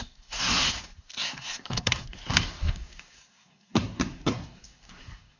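Boots thudding on a snowy wooden doorstep and aluminium threshold, then sharp clicks and knocks of an exterior door being opened about four seconds in.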